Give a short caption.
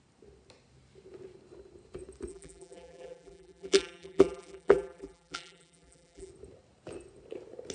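Hands pressing and kneading soft slime, giving irregular wet squishing and crackling sounds.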